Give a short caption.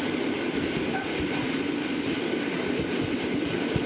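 Train running on rails beside a line of open freight wagons, heard from aboard an EN57 electric multiple unit: wheels rumbling and clattering over the rail joints.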